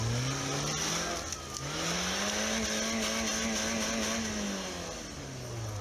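Off-road buggy's engine revving hard under load as it climbs a snowy slope. The revs rise about one and a half seconds in, are held high for a couple of seconds, then fall away near the end.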